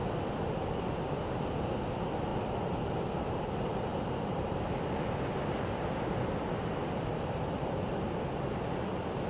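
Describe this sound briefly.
Ocean surf breaking on the shore: a steady, low roar with no separate wave crashes standing out.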